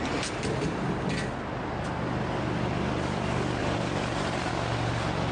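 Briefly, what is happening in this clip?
Steady vehicle and road-traffic noise with a low engine hum.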